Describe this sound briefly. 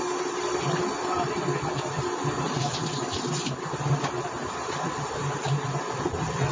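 Steady hiss with a low rumble underneath from a pan heating on the stovetop.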